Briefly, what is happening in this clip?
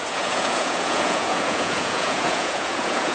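Sea waves washing against a concrete tetrapod breakwater.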